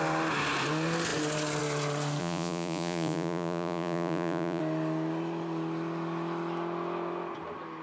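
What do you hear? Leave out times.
Volvo rally cars, a 940-series saloon and a 240 coupé among them, passing one after another on a gravel stage: three loud passes of engines held at high revs, the pitch dipping and climbing again at gear changes, over a hiss of tyres and thrown gravel.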